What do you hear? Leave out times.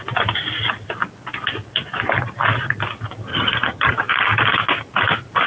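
Sheet of origami paper being folded and creased by hand: faint, irregular rustling and crinkling.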